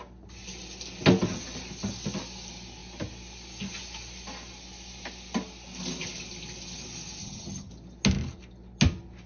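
Kitchen tap running into the sink for about seven seconds, with a few clinks of dishes, then turned off. Two sharp knocks follow near the end.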